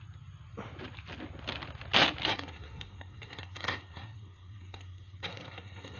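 Hands working a wooden stingless-bee hive box: a plastic cover sheet crackling and wooden box parts knocking, with two louder knocks close together about two seconds in.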